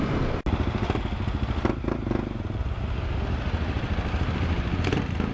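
Honda CRF250L's single-cylinder engine running under the rider, with a sudden cut in the sound under a second in; after it, motorcycle engines idling.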